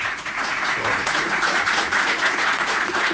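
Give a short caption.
Audience in a hearing room applauding.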